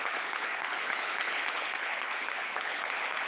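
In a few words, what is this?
applause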